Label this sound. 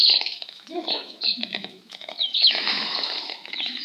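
chicken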